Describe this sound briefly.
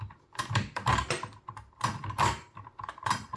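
Irregular, rapid metallic clicks and taps of a lever-lock pick working the levers inside an opened Fiam Iseo 6+6 lever lock, as the levers are lifted and set one by one.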